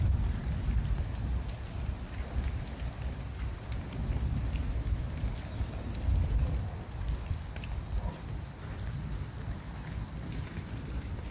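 Light rain pattering, with scattered drops ticking, over a low uneven rumble.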